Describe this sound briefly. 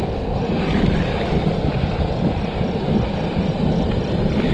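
Wind noise on the microphone over a steady rush of flowing water, swelling and easing a little.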